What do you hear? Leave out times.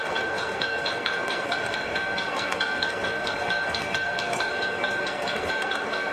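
O gauge three-rail model freight train rolling steadily past, the wheels of its hopper cars clattering over the track joints, with a steady high whine. The run stays even, with no stops or sudden noises.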